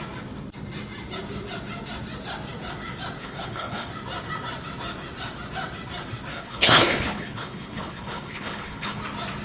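Chevalet de marqueterie (a foot-braced marquetry fret saw) cutting through a packet of wood veneers in steady, even strokes, about three a second. A brief loud burst of noise about six and a half seconds in.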